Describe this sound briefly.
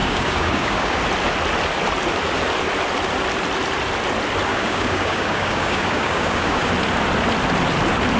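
Small mountain creek running over rocks: a steady rush of water.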